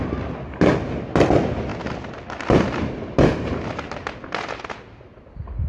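Aerial fireworks bursting overhead: a string of sharp bangs at irregular spacing, each trailing off, growing fainter after about five seconds.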